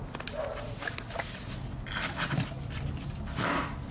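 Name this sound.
plastic parts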